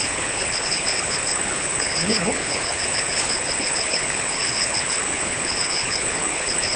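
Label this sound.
cricket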